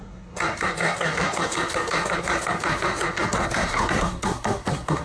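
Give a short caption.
Kitchen knives chopping raw minced meat on a cutting board. A few separate chops come first.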